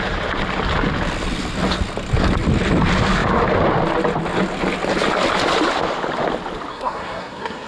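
Rushing, rumbling noise like wind buffeting the microphone, swelling loudest from about two and a half to four and a half seconds in, then easing off.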